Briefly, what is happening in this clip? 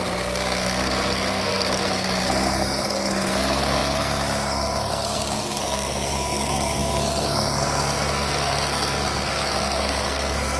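Zetor 50 Super tractor's four-cylinder diesel engine running under load as it tows a trailer loaded with peat across a meadow.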